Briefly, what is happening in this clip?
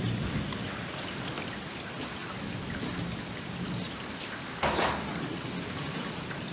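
Wind rushing over the microphone in a steady low rush.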